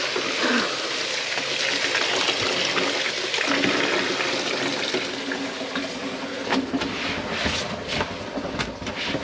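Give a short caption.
Electric drain-cleaning machine running, its spinning cable rubbing in the drain line with a steady hum.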